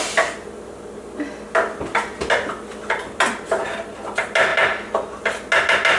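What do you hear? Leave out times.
Metal spoon clinking and scraping against a stainless steel mixing bowl and a metal muffin tin as cupcake batter is spooned into paper liners.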